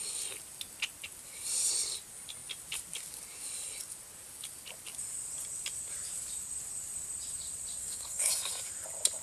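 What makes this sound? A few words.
ambience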